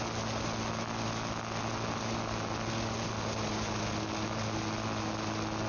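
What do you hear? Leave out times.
Small piston engine of an RC model airplane running steadily in flight, heard close up from a camera mounted beside it, with air rushing past.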